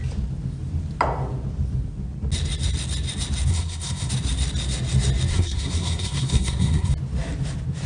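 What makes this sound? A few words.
wire brush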